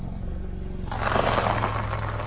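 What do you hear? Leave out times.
A car tyre crushing a plastic bag full of small crunchy food pieces: a dense crackling crunch in two long spells.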